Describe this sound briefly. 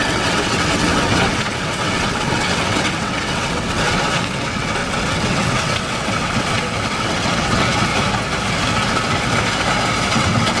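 Rail-mounted track-cleaning machine running along the track, its engine and cleaning head working the ballast in a loud, steady noise.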